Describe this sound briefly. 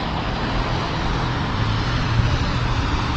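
Low, steady traffic and engine hum heard from inside a car.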